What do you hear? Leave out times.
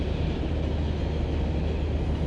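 A steady low rumble.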